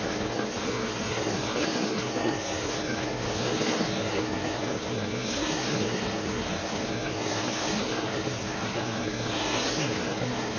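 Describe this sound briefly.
Steady rushing noise of a popping boba production machine running.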